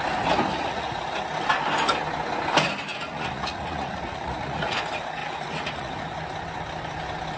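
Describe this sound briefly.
A 1999 Mack dump truck's 12.0L diesel engine running steadily.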